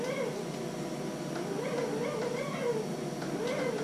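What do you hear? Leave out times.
An animal's drawn-out calls, rising and falling in pitch over and over with hardly a break.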